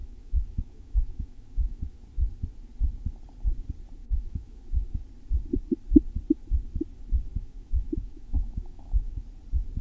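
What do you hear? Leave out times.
A man's heartbeat picked up by a microphone pressed to his chest: fast, thumpy beats at about 100 a minute, in sinus rhythm.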